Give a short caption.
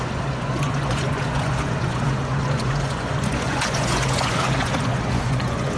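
Small river waves lapping at the shore around the shallows.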